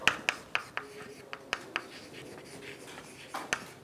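Chalk writing on a blackboard: a quick run of sharp taps and short scrapes as the letters go down, a brief lull, then more taps near the end.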